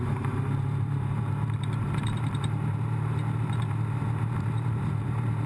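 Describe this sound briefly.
Race motorcycle engine running at low revs while rolling slowly, its note shifting a little with the throttle.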